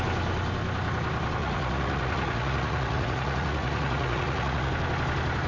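Tractor diesel engine running steadily at low revs, heard from inside the cab as the tractor moves slowly.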